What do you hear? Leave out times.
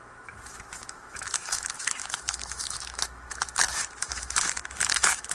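A trading-card pack wrapper being torn open and crinkled by hand.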